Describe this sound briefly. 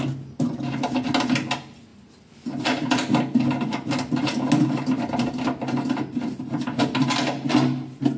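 A small machine running with a steady hum and a fast, even clatter.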